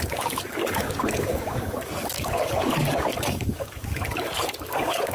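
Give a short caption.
Sea water lapping and slapping against the hull of a small outrigger canoe in uneven washes, with wind on the microphone and a few sharp knocks.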